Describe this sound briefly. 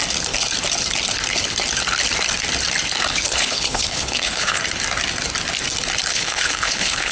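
Wire whisk beating egg yolks and sugar by hand in a glass bowl: a steady, rapid wet scraping and ticking of the wires against the glass.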